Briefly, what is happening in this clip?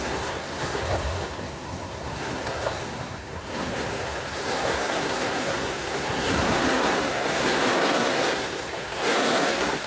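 Small lake waves lapping and washing over a stony shore among reeds.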